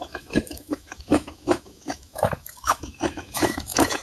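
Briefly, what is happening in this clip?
Close-up chewing and crunching of crisp food, many small crunches in a row.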